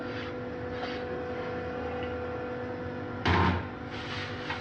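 Hydraulic press pump humming steadily. About three and a half seconds in, a heavy steel die block is set down onto the bending die with a loud metal clunk, and a lighter knock follows a second and a half later.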